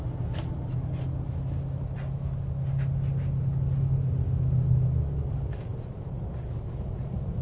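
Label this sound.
shovel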